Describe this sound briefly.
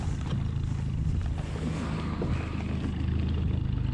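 Outboard motor running steadily at low speed.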